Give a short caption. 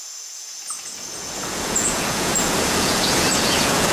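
Rushing river water over rapids fading in gradually, with a few small bird chirps above it.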